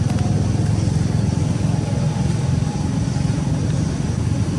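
Steady low rumble with an even hiss above it.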